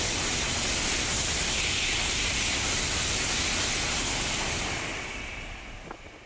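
N700-series shinkansen passing through the station on the through track without stopping: a loud, steady rush of air and wheel noise over a low rumble, fading away over the last two seconds as the train pulls off.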